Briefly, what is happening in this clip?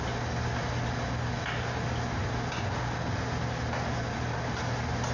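Commercial kitchen exhaust hood fan running with a steady low hum and rushing noise, with a couple of light clicks of a spoon against a saucepan.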